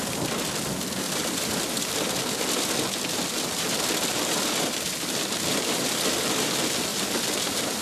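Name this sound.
hail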